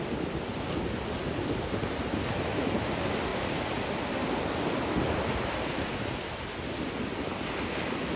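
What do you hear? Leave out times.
Ocean surf breaking on a sandy beach.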